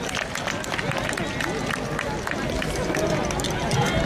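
Scattered sharp claps that thin out toward the end, over the murmur of crowd voices.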